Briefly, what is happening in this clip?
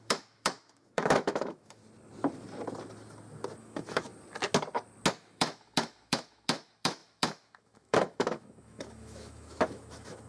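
A hammer striking a metal leather punch on a board.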